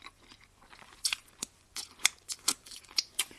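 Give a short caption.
Close-miked eating of crispy breaded chicken schnitzel.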